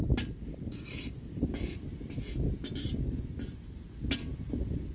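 Metal spatula scraping and clinking against a large metal pot as fried rice is stirred, a stroke every second or so, over a steady low rumble of wind on the microphone.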